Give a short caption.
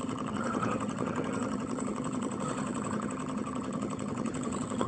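Small homemade Stirling engine with a Pyrex test-tube hot end running on an alcohol-burner flame: a faint, steady mechanical hum from the spinning flywheel and pistons.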